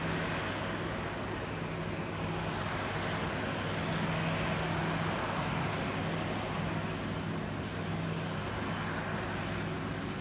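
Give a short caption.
Antonov An-70's four Progress D-27 propfan engines, with their contra-rotating propfans, running steadily as the aircraft taxis: a continuous drone with a strong low hum.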